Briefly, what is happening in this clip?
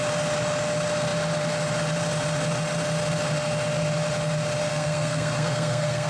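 Embraer ERJ-175 jet airliner standing on the ramp with its engines running, a steady jet whine over a constant rush.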